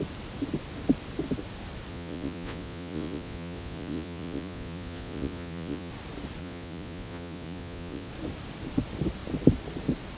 Bourguignons, France - Mole digging
This strange recording is simply a mole digging a tunnel. I saw a mound moving, so walking very cautiously, I put a contact microphone into the mound... and I heard it was working. Great ! As this, you can hear it digging (very deaf small sound) and after pushing the clay outside (noisy clay movements). And again and again and again. At the end of the recording, the microphone made a jump into the mound, collapsing !
2 August 2017